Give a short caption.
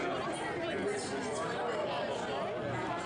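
Crowd chatter: many people talking at once in a large room, a steady, loud babble of overlapping voices with no single voice standing out.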